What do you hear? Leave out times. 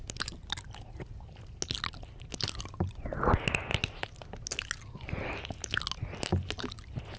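Close, wet ASMR 'ear eating' mouth sounds made right against a 3Dio binaural microphone's silicone ear: dense licking, lip-smacking and tongue clicks.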